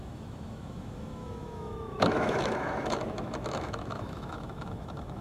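A radio-controlled Super Decathlon's electric motor and propeller whine falls in pitch as the throttle comes back. About two seconds in, the wheels touch down on the asphalt runway with a sudden clatter, and the plane rolls out with a rattling that fades.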